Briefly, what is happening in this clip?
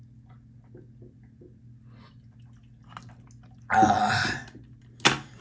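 A man's mouth noises while cleansing his palate: faint chewing.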